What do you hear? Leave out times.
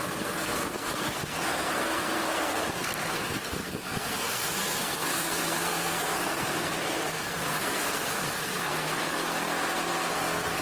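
Motorcycle running at road speed, heard from the rider's own bike, with a steady rush of wind and road noise over the engine note. The engine pitch shifts a little through the bends.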